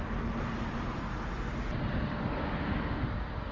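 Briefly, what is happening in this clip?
Road traffic.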